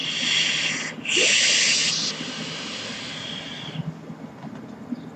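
Airy hiss of a long drag pulled through a dripping atomizer's airflow as its dual-coil build, reading 0.14 ohms, fires on a cloned Avid Lyfe Able mod. A short pull comes first, then a brief break, then a longer, louder drag that fades out about three and a half seconds in.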